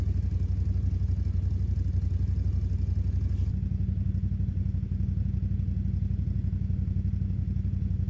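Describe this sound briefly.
ATV engine running steadily at constant low revs, an even deep hum.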